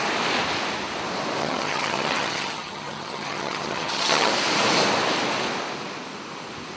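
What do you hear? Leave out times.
Sea waves washing in and ebbing, swelling and fading in several surges.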